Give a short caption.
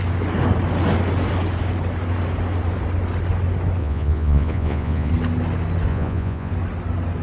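Bay water sloshing and washing.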